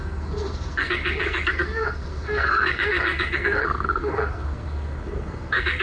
workum: suderséleane - the city, the country & me: frogs
the city, the country & me: june 25, 2015
Workum, Netherlands